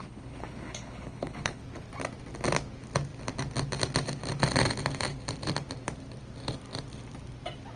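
Utility knife blade cutting through nylon frieze carpet along a row, an irregular run of small scratchy clicks and crackles as the backing yarns part, busiest in the middle.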